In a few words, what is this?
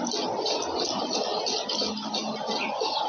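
draining water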